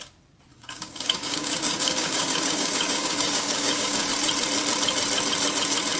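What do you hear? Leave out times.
1951 Singer Featherweight 221 sewing machine stitching fabric.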